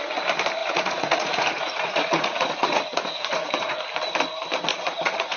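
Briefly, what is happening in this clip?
Several small battery-powered remote-control stunt cars running together: a steady whir of their electric motors with constant rapid plastic clattering as they tumble and knock small plastic balls about.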